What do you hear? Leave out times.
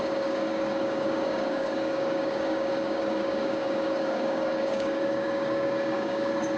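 Turret milling machine spindle running steadily while a twist drill in its chuck drills a hole in a small steel valve-gear part, with a constant hum and whine.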